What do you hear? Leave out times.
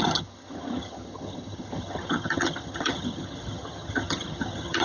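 A metal hook pick prying and scraping at the plastic centre-dash trim bezel of a 1997 Toyota Camry: irregular clicks, taps and scrapes as the bezel's clips work loose.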